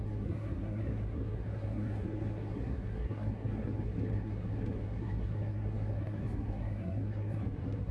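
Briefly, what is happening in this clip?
In-cabin drone of a car cruising at highway speed on a concrete toll road: steady engine hum and tyre noise.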